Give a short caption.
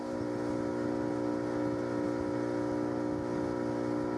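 Boat motor running steadily at one even pitch, heard from on board the moving boat.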